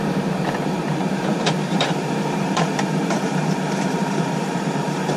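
Steady low hum inside a semi-truck sleeper cab, with a few light clicks and knocks from objects being handled about two to three seconds in.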